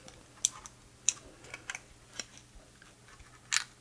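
A handful of faint, sharp little clicks and taps, irregularly spaced, with the clearest one near the end: fingers handling a flat ribbon cable and fitting it into a small plastic connector with latch ears.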